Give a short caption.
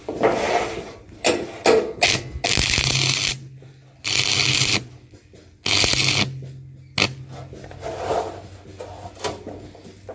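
Stick arc welder striking short arcs to tack-weld a pipe to a steel sheet.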